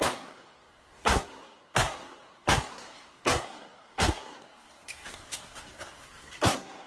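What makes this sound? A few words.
pistol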